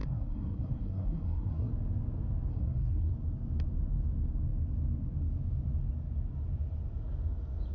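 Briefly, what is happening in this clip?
Steady low rumble of a moving taxi, heard from inside the cabin: engine and tyre noise while driving along a city road, with a few faint clicks.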